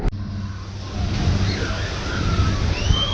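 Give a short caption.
Water rushing and sloshing around a rider sliding through an enclosed tube water slide, picked up by a body-worn camera.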